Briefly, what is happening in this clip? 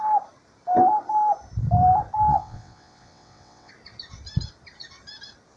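Diamond dove cooing: short coos in runs of two to four, each note ending with a small upward step in pitch, with pauses between the runs.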